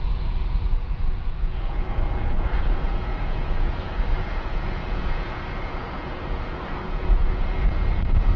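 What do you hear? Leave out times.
Airbus A321 airliner's jet engines running at taxi idle: a steady rumble with a faint whine.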